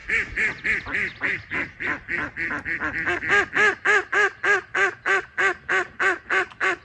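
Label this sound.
duck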